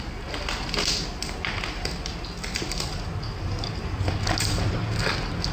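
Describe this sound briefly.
Crispy battered fried eggplant strips being torn apart by hand, the crunchy coating giving scattered sharp crackles and snaps.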